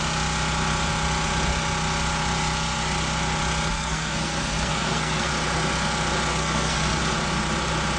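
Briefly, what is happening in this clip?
Stihl RB 400 gas pressure washer engine running steadily, with the hiss of the water jet on the siding.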